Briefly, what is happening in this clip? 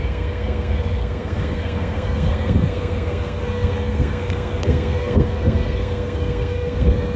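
Passenger ferry's engines running with a steady drone.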